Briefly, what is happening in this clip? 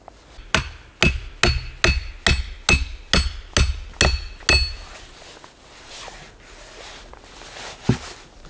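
Hammer driving nails into wooden boards.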